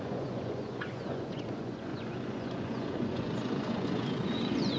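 Mercedes-Benz X-Class pickup's four-cylinder turbo diesel and its tyres on a dirt track as the truck drives past, a steady rumble that grows a little louder as it goes by and eases near the end. Small birds chirp in the second half.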